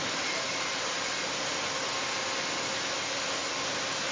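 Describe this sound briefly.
High-speed rotary beer bottle filler running: a dense mechanical hiss and rattle with several steady whining tones.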